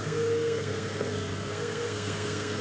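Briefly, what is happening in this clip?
Diesel engine of a CAT 307-based amphibious excavator running steadily under working load as its long-reach arm digs mud from a canal. A whining tone rises in level several times as the machine works, with a few faint knocks.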